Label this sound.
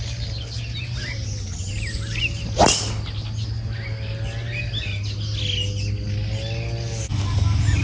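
golf swing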